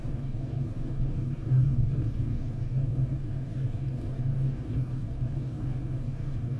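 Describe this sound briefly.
Steady low rumble of a car's engine and tyres at motorway speed, heard from inside the cabin.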